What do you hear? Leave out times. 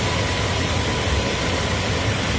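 Steady rushing roar with a deep rumble underneath, the sound of a large industrial tank fire being fought with high-pressure water hoses.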